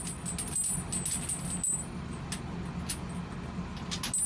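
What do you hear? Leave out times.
Heavy steel flail chains clinking and jangling against each other as they are handled on the upper flail drum, with many sharp metallic clinks over a steady low machine hum.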